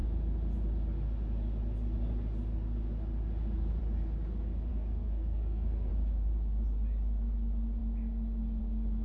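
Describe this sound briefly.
Dennis Dart SLF single-deck bus under way, its rear-mounted engine and drivetrain heard inside the passenger saloon as a loud, steady drone with a held tone that shifts slightly in pitch a few times.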